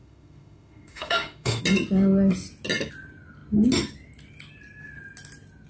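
A few sharp clinks of a plate and cutlery being handled while eating, with a couple of brief murmured hums.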